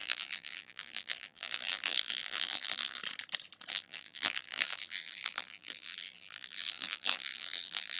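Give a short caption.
Foil wrapper of a Pokémon Base Set booster pack being torn open and crinkled by hand.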